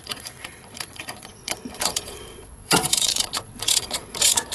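Socket ratchet wrench clicking in quick runs of strokes as a bolt is threaded in, starting about three seconds in. Before that, scattered light clicks and knocks of tools being handled.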